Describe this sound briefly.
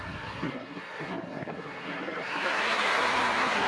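Roadside traffic.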